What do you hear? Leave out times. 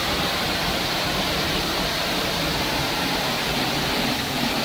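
Waterfall heard from close up behind its falling curtain of water: a steady, even rush of water pouring onto a rocky pool.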